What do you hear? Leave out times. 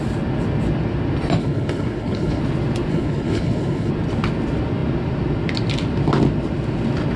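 Scattered light clicks and taps of small hard objects on a workbench as a soldering iron and an Arduino Mega circuit board are handled, moved and set down, over a steady low background hum.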